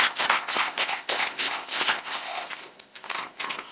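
Scissors cutting through a sheet of paper in a quick run of snips, about four a second, stopping near the end.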